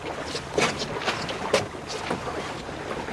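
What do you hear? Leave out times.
Water slapping and splashing irregularly against a small boat's hull in choppy water, over a steady rush of wind on the microphone.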